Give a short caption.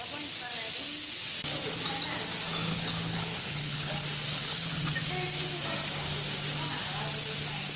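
Beef short rib and thin-sliced meat sizzling on a hot cast-iron griddle plate of a Korean barbecue table grill: a steady, loud frying hiss, with a few light clicks as metal tongs turn the meat.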